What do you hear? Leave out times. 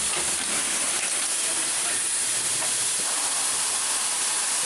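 Electroimpact E6000 automated fastening machine running its lockbolt installation and collar-swaging cycle. A steady air hiss runs throughout.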